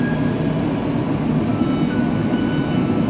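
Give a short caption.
A 100 kg industrial stainless-steel tumble dryer running with a steady mechanical rumble and hum.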